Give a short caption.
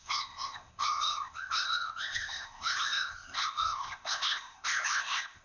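A litter of three-week-old German Shorthaired Pointer puppies yipping, whining and squealing without pause, many short high-pitched calls overlapping.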